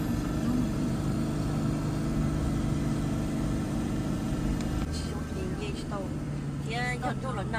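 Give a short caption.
Car engine and road noise heard from inside the cabin while driving.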